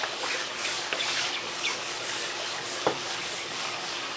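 A hand rubbing and massaging seasoning rub and Worcestershire sauce into raw pork ribs on a metal tray, a soft continuous rubbing, with birds chirping in the background. A single sharp knock about two and a half seconds in as a glass bottle is set down on the wooden table.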